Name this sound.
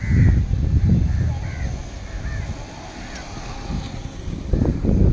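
crow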